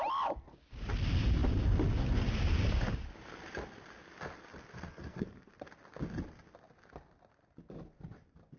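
A person shouts three quick rising-and-falling whoops. A loud low rumble of noise on the camera microphone follows for about two seconds, then quieter scattered knocks and rustle that cut off abruptly near the end.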